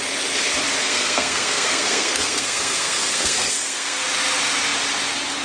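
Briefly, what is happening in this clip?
Rotary honey filling and sealing machine running.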